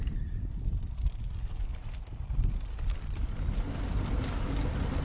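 Road bicycles rattling over cobblestones as riders pass close by, with wind buffeting the microphone; the rattling grows denser about three and a half seconds in.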